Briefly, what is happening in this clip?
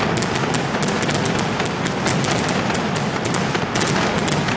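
Mascletà firecrackers going off in a dense, continuous barrage of bangs.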